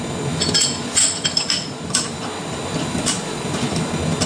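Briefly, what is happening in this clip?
Irregular sharp metallic clinks and clanks of a steel wrench and jaws against a large lathe faceplate chuck as its jaws are adjusted, over a steady workshop hum.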